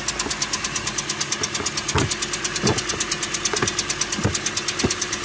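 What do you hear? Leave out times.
Toyota Corolla 2.0 four-cylinder engine running with a rapid, even knock, which the owner takes for a worn connecting rod bearing.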